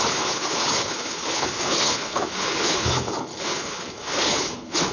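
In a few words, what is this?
plastic bag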